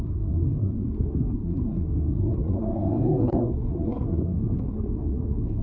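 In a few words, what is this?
car engine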